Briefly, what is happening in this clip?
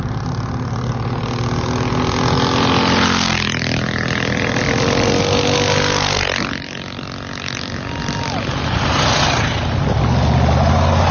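A line of vehicles, SUVs among them, driving one after another past on a gravel road. Each engine swells and drops in pitch as it goes by, over a steady hiss of tyres on gravel.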